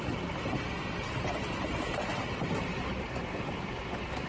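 A few light knocks and rustles of a plastic bag and a cardboard box being handled, over a steady hum of workshop background noise.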